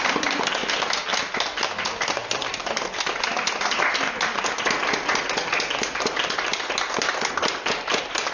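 Audience applauding: many hands clapping at once in a dense, irregular patter.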